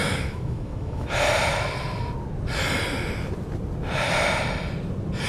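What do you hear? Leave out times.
Deep, fast in-and-out breathing in an even rhythm: the power-breathing phase of a Wim Hof round. Beneath it is a steady low rumble of storm wind.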